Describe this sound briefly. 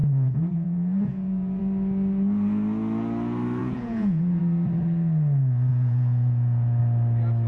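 Honda Civic Si's 2.4-litre four-cylinder engine heard from inside the cabin while driving: a steady drone.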